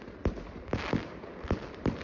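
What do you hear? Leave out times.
Fireworks display.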